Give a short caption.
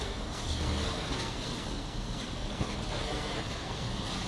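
Garment-factory machinery running, including an automatic back-pocket ironing machine for jeans: a steady mechanical din with scattered clicks.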